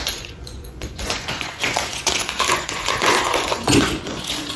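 A clear plastic ring binder and its vinyl envelope pages being handled and opened: soft crinkling with a few light clicks and taps, the sharpest a little after three seconds in.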